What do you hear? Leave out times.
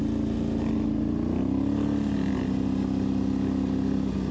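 Off-road vehicle engine running under load on a trail, its pitch repeatedly rising and falling as the throttle is worked and gears change.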